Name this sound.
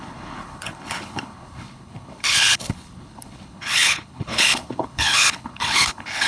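rubber tyre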